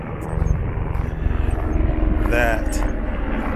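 A steady low rumble with a faint motor-like hum. A voice is heard briefly about two and a half seconds in.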